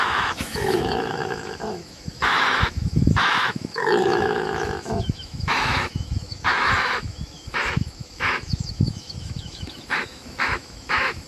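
A large wild animal calling in a long series: several drawn-out calls about a second each, then shorter calls repeating faster in the second half.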